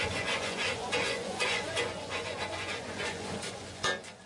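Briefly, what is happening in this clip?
Metal spatulas chopping, turning and scraping marinated chicken on a large flat griddle (tawa), a fast clatter of metal strikes over the sizzle of the frying meat.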